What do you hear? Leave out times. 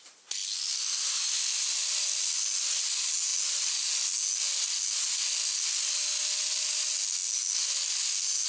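Electric angle grinder with a sanding disc shaping a wooden grip: a steady motor whine over a loud grinding hiss, the pitch wavering slightly as the disc is pressed into the wood.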